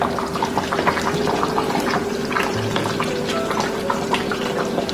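Chicken afritada in tomato sauce simmering in a stainless steel pot, bubbling and popping as a wooden spoon stirs through the chicken and potatoes. A faint steady hum runs underneath.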